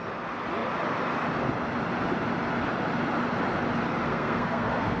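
Steady, loud engine and vehicle noise, swelling over the first second and then holding level, with a faint steady hum under it.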